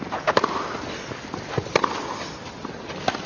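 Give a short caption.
Tennis rally on a grass court.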